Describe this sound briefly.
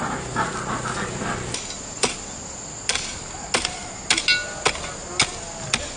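A flock of ducks quacking in quick, chattering calls.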